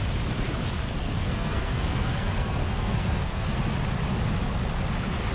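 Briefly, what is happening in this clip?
Wind buffeting the microphone and water rushing past the hull of a motorboat under way at speed, a steady, heavy rush.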